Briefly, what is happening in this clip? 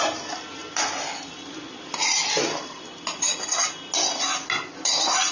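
Steel spoon scraping and clinking against a metal pan as thick curry is scooped out onto a plate: soft scrapes broken by a few sharp clinks.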